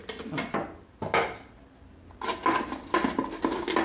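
Hard chunks of stale bread knocking into a plastic food processor bowl, then the plastic lid clattering and clicking as it is set on and pushed down, a quick run of sharp knocks from about two and a half seconds in. The lid is a tight fit.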